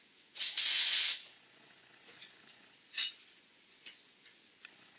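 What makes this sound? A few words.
air tool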